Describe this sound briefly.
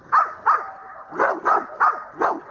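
Rottweiler barking in short, loud barks.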